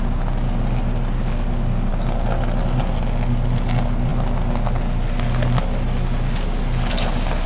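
Sustained high-voltage electrical arc on a substation's high-tension lines: a loud, steady, low buzz with scattered sharp crackles, the sound of an uncleared arcing fault.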